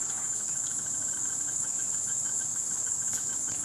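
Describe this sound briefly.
Steady high-pitched trilling chorus of insects, with a couple of faint clicks early on.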